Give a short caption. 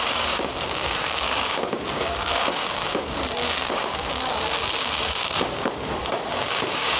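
Aerial fireworks going off in quick succession: a dense crackle from bursting shells, with many sharp pops and occasional louder bangs.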